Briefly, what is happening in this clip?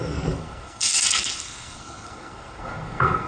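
Handling sounds of an old bread cutter, wood and metal: a few separate knocks.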